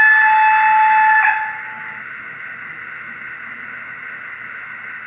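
A steady, high-pitched whistle that cuts off suddenly with a click about a second in, leaving a steady, quieter hiss.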